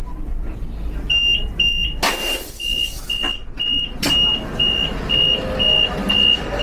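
High-speed train door warning beeping, a high single-tone beep about twice a second, as the door releases and opens. A loud burst of noise about one and a half seconds in and a sharp clunk about three and a half seconds in come from the door, over the train's low rumble.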